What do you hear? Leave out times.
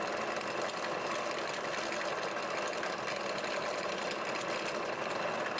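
A cheap drill press's motor running steadily while its bit drills a hole through a small wooden ball.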